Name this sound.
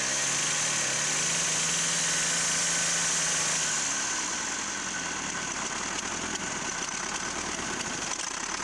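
tractor engine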